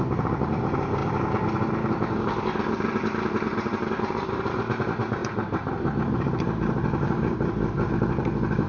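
1973 Johnson 65 HP three-cylinder two-stroke outboard running steadily, just started, on flushing muffs out of the water, with the throttle opened a little.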